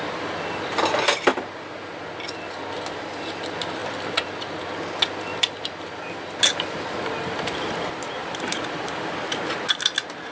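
Scattered light metallic clinks and taps of hand tools and small metal parts as the wiring of an outboard motor's powerhead is worked on, over a steady low hiss.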